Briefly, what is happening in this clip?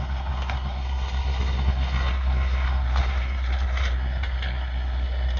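Distant jet airliner engines rumbling steadily as the aircraft taxi and line up on the runway, with scattered small clicks and ticks over the low rumble.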